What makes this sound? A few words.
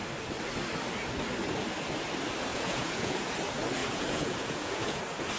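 ocean waves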